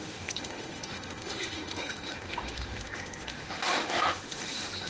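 Pot of tomato stew simmering, with faint bubbling and crackling, and two short, louder pops close together about four seconds in.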